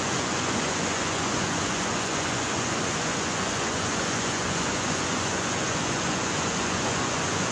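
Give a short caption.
River rapids rushing over rocks: a steady, unbroken white-water noise.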